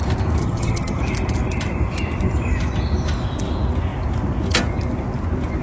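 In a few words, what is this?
forest ambience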